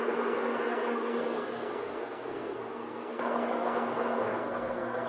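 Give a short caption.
Electric stand mixer with a whisk attachment whipping eggs and sugar at medium-high speed: a steady motor whir with a constant hum.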